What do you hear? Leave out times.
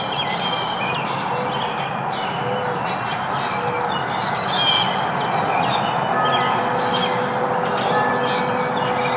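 Birds chirping and calling over a steady outdoor background noise.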